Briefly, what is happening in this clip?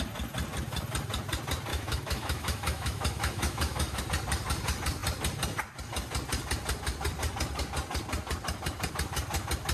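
Single-cylinder 24-horsepower diesel engine of a three-wheeled công nông truck chugging steadily under load as it hauls a full bed of sand, its rapid even firing beats loud and close.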